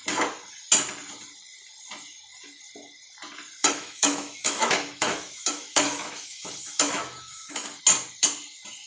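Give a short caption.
Flat steel spatula clanking and scraping against a stainless steel kadai while food in oil is stirred.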